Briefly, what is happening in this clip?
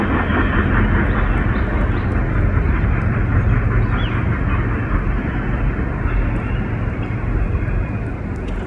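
Freight train cars rolling over the rails.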